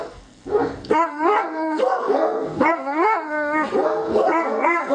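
Neapolitan Mastiff giving a fast run of short, rising-and-falling howling barks after a brief lull at the start. The dog is still worked up after a stranger knocked at the door.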